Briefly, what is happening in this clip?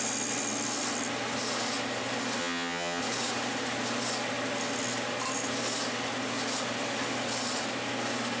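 Clausing metal lathe running at about 800 RPM while its tool, hand-fed on the compound rest, turns a taper on the spinning workpiece in an interrupted cut.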